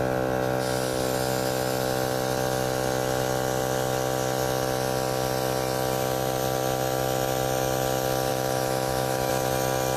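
Small airbrush compressor running with a steady hum, and compressed air hissing from a PME cake airbrush as it sprays colour over a stencil.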